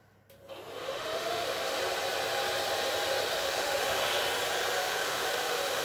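Handheld hair dryer switched on with a click about half a second in, its motor whine rising briefly as it spins up, then blowing steadily and loudly.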